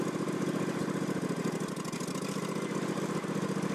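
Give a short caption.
Lawn tractor engine running continuously while the tractor is driven at speed, its pitch wavering up and down as the throttle and load change.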